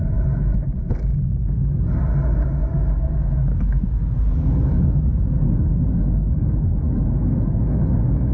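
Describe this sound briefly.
Steady wind rumble on the camera microphone of a moving bicycle, mixed with road noise.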